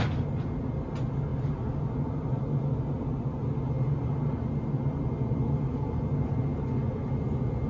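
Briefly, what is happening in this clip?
Weber SmokeFire pellet grill running hot, its fan giving a steady low hum and rumble. A few short knocks sound as patties go on the grate.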